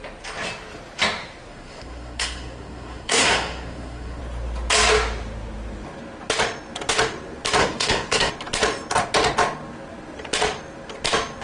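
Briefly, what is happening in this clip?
Manual typewriter being loaded and typed on. First come a few scattered clacks and two heavier knocks as the paper goes in.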